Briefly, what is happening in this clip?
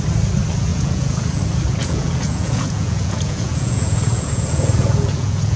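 Steady low background rumble.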